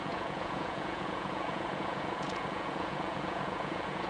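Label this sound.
ship engine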